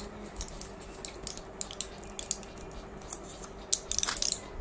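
Tablets being pressed out of a foil-and-plastic blister pack: a run of small crackles and clicks, with a denser crackle about four and a half seconds in. A short louder bump comes right at the start.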